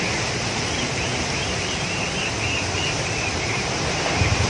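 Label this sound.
bird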